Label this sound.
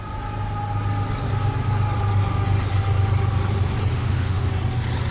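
freight train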